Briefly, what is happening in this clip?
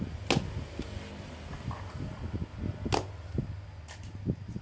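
Hard plastic action figures being set down one by one on a tabletop and handled: four sharp clicks and many light knocks, over a steady low hum.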